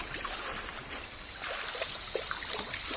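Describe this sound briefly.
Rainforest creek ambience: a steady high-pitched insect drone over trickling water.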